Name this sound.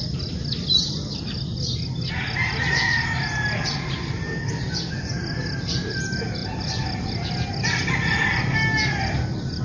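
rooster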